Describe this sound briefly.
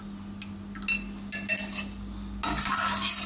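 A metal ladle clinking and scraping against a glass jar and the rim of a steel pot as hot jelly is ladled into the jar.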